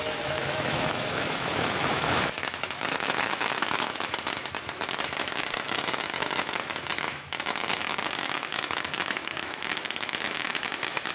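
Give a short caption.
Firecrackers going off in rapid, dense, continuous volleys of sharp pops. The crackling shifts in loudness a few times but never stops.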